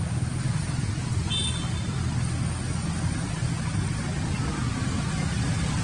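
Steady low mechanical rumble of vehicle or traffic noise, with a brief high chirp about one and a half seconds in.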